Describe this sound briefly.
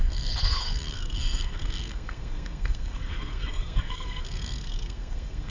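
Wind rumbling on the microphone over a kayak on open water, with bursts of splashing and handling noise as a small redfish is reeled in and brought aboard.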